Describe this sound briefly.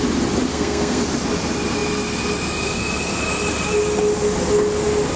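LIRR M7 electric multiple-unit commuter train rolling past over steady rail rumble, its wheels squealing on the rails several times in rising, wavering tones. A steady hum runs under it.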